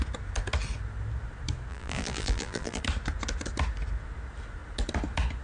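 Typing on a computer keyboard: irregular key clicks, coming in quick runs about halfway through and again near the end.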